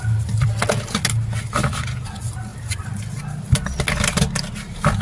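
A deck of oracle cards being shuffled and split by hand: soft, irregular clicks and flutters as the cards slide and tap against each other, over a low steady hum.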